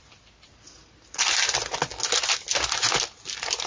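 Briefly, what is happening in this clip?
Clear plastic packaging of craft stamps and cutting dies crinkling as it is handled: a few light crackles.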